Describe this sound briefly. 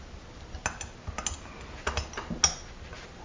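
Irregular light metal clicks and taps as a rocker arm and rocker shaft are fitted into the aluminium cylinder head of a 1973 Honda CL125 and the head is handled and turned on the bench.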